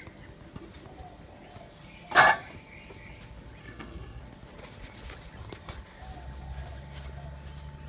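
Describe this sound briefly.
Insects droning steadily at a high pitch over the outdoor background.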